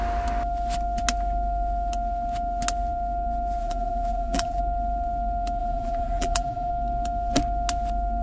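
Gear selector lever of a BMW X3 G08 fitted with a crystal shift knob, clicking every second or so as it is pushed through the gears. A steady high tone runs under the clicks and cuts off with a click near the end.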